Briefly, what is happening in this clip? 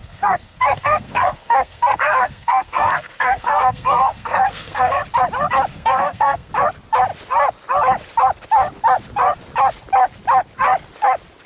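Beagles baying on a rabbit's track.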